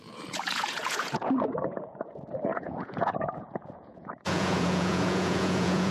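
Water splashing and gear knocking about on a small fishing boat. About four seconds in, a loud, steady drone with a low hum starts suddenly: a boat under way with its motor running.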